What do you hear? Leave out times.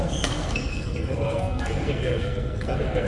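Badminton rackets hitting shuttlecocks in a large sports hall: sharp hits at irregular intervals.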